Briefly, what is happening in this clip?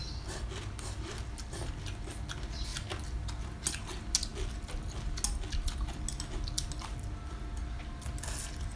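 Eating sounds from close by: rice noodles slurped and chewed, with chopsticks clicking against ceramic bowls now and then.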